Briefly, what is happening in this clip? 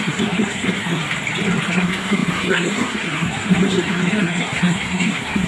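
Steady rush of running water, with an uneven low churning underneath.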